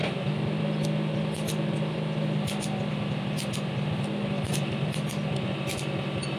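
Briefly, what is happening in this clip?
A steady mechanical hum from a running machine.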